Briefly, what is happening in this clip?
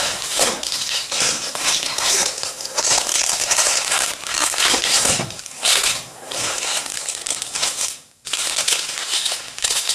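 Foil-wrapped baseball card packs and their cardboard hobby boxes being handled: irregular crinkling and rustling as the packs are pulled from the box and stacked, with two brief pauses.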